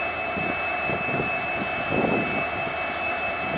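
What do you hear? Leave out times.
Twin EMD WDG4 locomotives' 16-cylinder two-stroke EMD 710 diesel engines idling, with a steady high turbocharger whine over the engine noise.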